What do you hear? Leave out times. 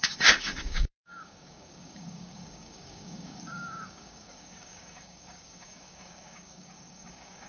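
Crickets chirring in a steady, high, even drone.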